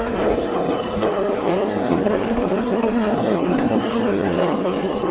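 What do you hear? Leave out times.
Riding noise from a Rad Power Bikes RadMini electric bike on the move: steady wind and tyre rush.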